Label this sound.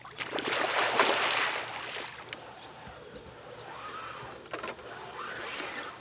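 splashing water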